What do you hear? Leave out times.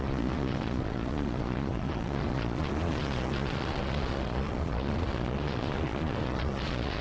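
Wind buffeting the microphone of a moving motorcycle at road speed: a loud, steady rush of noise, heaviest in the low end, with no distinct engine note standing out.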